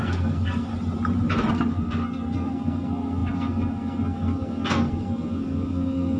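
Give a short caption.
Volvo excavator's diesel engine running steadily under working load, heard from inside the cab, with a steady hydraulic whine. Several sharp knocks and clanks from the bucket and boom come as it dumps wet mud into a lorry and swings back to dig.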